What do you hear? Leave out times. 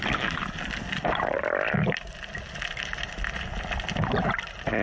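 Underwater water noise heard through a camera housing, with scattered clicks and knocks.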